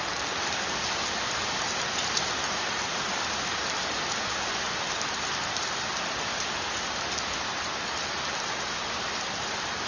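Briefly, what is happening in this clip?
Heavy rain pouring steadily onto a flooded tiled floor, with many drops splashing into the standing water.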